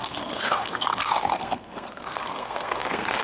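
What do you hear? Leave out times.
Crunchy snack chips being bitten and chewed close to the microphone.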